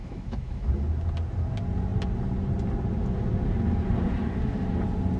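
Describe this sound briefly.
Car driving on a rain-soaked, flooded street, heard from inside the cabin: a steady low rumble of engine, tyres and road with a few short, sharp ticks.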